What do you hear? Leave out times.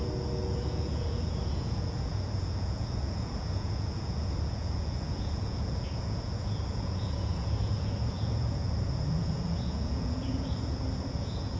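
Crickets calling in a steady, unbroken high-pitched chorus, over a low background rumble.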